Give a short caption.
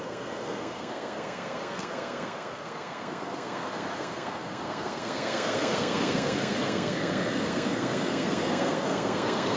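Ocean surf breaking and washing up a sandy beach.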